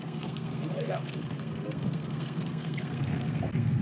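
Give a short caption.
Boat's outboard motor running steadily at trolling speed.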